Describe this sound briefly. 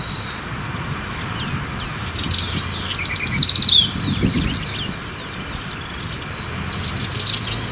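Wild birds singing and chirping, a continual run of short, high trills and falling twitters from several birds, over a low, steady background rumble.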